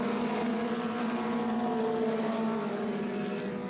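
A pack of four-cylinder mini stock race cars running together around a dirt oval. Several engine notes overlap and shift slightly in pitch, dipping a little near the end.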